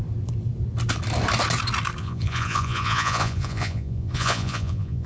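Scattered clicks and rustles of plastic toy trains and track being handled, with a sharper click just under one and a half seconds in, over a faint steady low hum.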